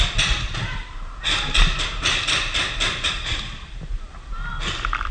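Paintball markers firing rapid strings of shots, about five pops a second, in two long bursts with a few more shots near the end. The pops echo off the concrete walls and pillars.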